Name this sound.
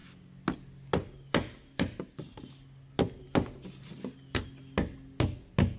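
wooden block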